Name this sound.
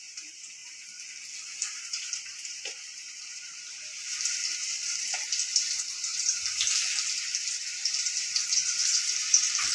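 frying chicken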